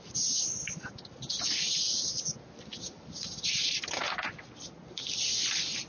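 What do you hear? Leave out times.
Sheets of paper rustling and sliding as pages are handled and turned, in about five short scraping swishes.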